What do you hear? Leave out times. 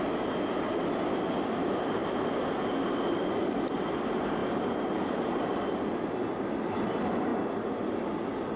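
R62 subway train pulling out of an underground station.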